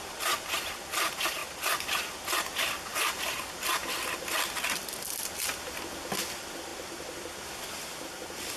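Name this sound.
hand saw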